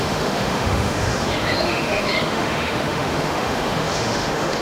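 Outdoor ambience: a steady background hiss with small birds chirping here and there, short high calls scattered through it.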